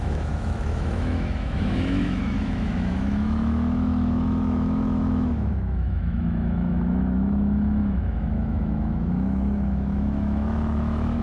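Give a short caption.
ATV engine running under varying throttle, its pitch rising and falling again and again over a constant low noise.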